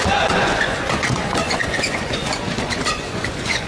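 Badminton doubles rally: rackets striking the shuttlecock in sharp hits at irregular intervals, mixed with players' shoes squeaking and thudding on the court.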